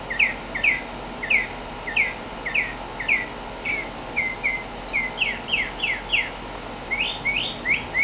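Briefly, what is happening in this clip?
Northern mockingbird singing: a steady run of short, sharp phrases, each repeated several times before the next begins.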